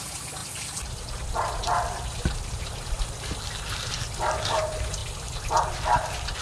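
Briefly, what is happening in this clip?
Water trickling steadily at a fish-cleaning table.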